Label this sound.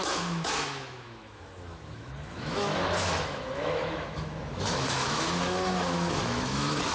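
car engine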